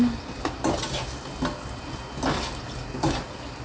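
Wooden spatula stirring and tossing sticky, sauce-coated dried filefish strips in a nonstick wok, giving a few irregular soft taps and scrapes against the pan.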